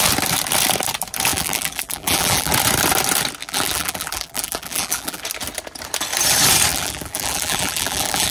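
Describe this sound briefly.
Plastic bags crinkling and small plastic Lego pieces clicking and rattling as they are handled, a busy run of clicks and crackles.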